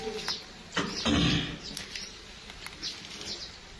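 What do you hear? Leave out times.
Plum-headed parakeet giving short, high chirps at irregular intervals.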